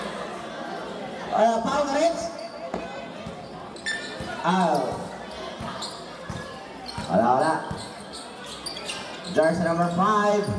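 A basketball bouncing on the court during live play, a scattering of short knocks, with several drawn-out, sliding shouted calls from a voice every few seconds over it.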